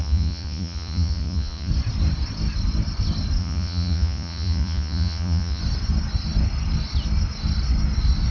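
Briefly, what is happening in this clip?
Insects chirping steadily in a fast, even pulse, over a low rumble on the microphone.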